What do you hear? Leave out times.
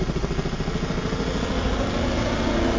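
Boat engines and a helicopter running steadily on the water.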